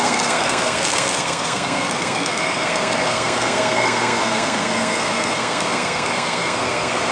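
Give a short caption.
A vacuum cleaner running steadily on carpet with a constant whine.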